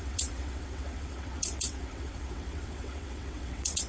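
Computer mouse clicking five times: a single click, then a pair about one and a half seconds in, then a quick pair just before the end, over a faint steady low hum.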